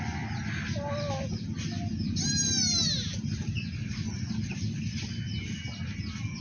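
A kitten gives one falling meow about two seconds in. Faint, short chick cheeps and small mews are scattered around it.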